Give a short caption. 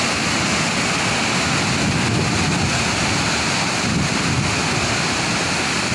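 Floodwater rushing through the open sluice gates of a river barrage: a steady roar of churning water, with wind buffeting the microphone.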